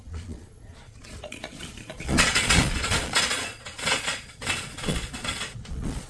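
Curtain fabric rustling and scraping as a gathered curtain is pushed along a metal curtain rod, with light metallic clinks, in a run of uneven bursts starting about two seconds in.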